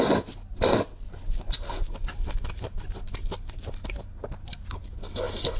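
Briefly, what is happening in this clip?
Close-miked slurping of spicy instant noodles.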